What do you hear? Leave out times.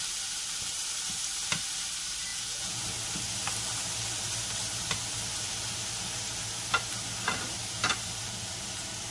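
Thinly sliced beef sizzling as it fries in a hot non-stick frying pan.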